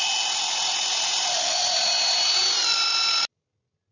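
Band saw blade cutting through metal rectangular tubing: a loud, steady grinding with high-pitched ringing tones, cutting off abruptly about three and a half seconds in.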